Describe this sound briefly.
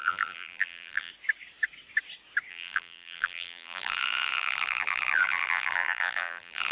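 Male and female crakes (tikusan mata merah) calling on a repeating lure recording.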